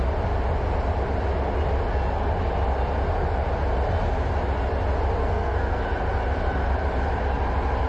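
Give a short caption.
BART rapid-transit train heard from inside the car while running at speed.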